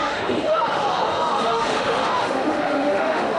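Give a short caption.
Crowd chatter: many voices talking over one another at once, with no single speaker standing out.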